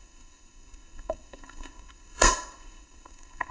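Small taps and clicks from handling a hard plastic makeup palette while applying makeup, with one sharp click that rings briefly about halfway through.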